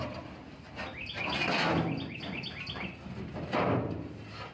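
Steel floor repair panel being slid and pressed into place in a 1966 Ford Bronco floor pan: metal scraping with a quick run of high chirping squeaks about two seconds in, then a sharp metallic knock near the end.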